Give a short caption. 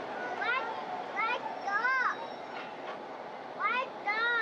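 Steam-hauled train passing through a station.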